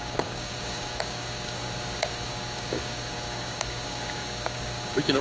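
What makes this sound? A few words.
room tone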